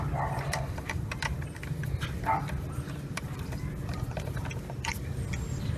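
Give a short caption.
Scattered sharp metal clicks and taps of a ratchet and 10 mm socket being fitted and worked on an ignition coil mounting bolt.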